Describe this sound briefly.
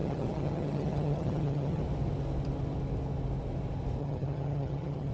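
1988 Toyota Land Cruiser HJ61's 4-litre turbo-diesel humming steadily from inside the cab at cruise.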